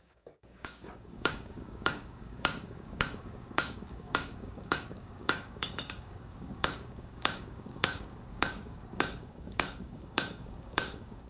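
Hammer blows on an anvil, each with a short metallic ring, evenly paced at a little under two strikes a second. They start about half a second in, over a steady low rumble.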